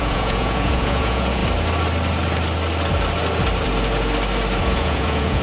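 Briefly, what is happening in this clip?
Engine of farm seed-treating equipment running steadily at a constant speed.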